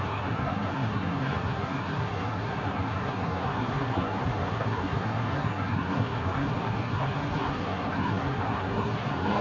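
Steady low engine hum under a constant rush of wind and sea.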